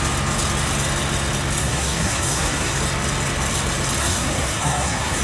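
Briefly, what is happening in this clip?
Engine of a Haulotte H21TX 4x4 boom lift running steadily, a constant low hum, as the boom is operated.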